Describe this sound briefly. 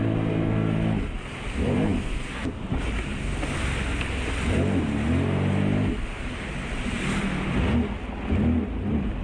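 Jet ski engine revving up and down as the craft carves turns on the water, over a steady rush of water and spray.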